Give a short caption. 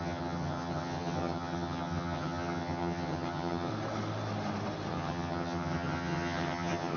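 Kobalt 80-volt brushless cordless electric lawn mower running while it is pushed through grass, cutting and mulching. The motor and blade make a steady hum with a whir of grass being cut.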